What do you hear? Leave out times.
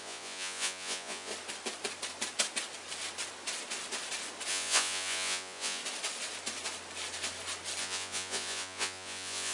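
Hands patting and squeezing a soaking-wet, soapy wool felt heart in the wet-felting process: a faint, rapid run of soft wet pats and squelches.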